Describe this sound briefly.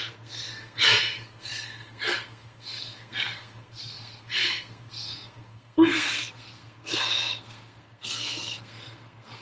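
A woman breathing hard from exertion.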